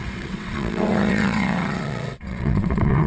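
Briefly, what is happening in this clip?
Can-Am Renegade ATV engine revving in repeated surges as the quad churns through a deep, water-filled mud hole.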